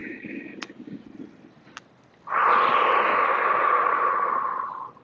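A woman breathing in time with slow arm sweeps: a faint inhale at the start, then a longer, louder audible exhale of about two and a half seconds, starting about two and a half seconds in.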